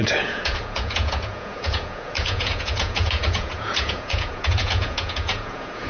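Typing on a computer keyboard: a run of irregular key clicks lasting several seconds.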